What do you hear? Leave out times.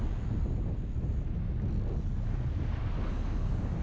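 Strong wind buffeting the microphone over the steady rush of sea water churning along the boat's hull.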